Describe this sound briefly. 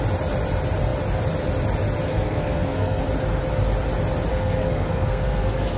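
Steady flight-deck noise of an Airbus A220 in flight on approach: an even rush of air over a low rumble, with a steady hum running through it.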